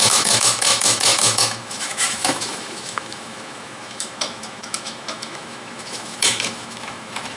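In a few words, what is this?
contact cleaner spray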